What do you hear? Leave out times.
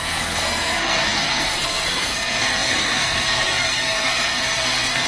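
Sawmill band saw running steadily while cutting through a large red meranti timber, a continuous mechanical whine and hiss.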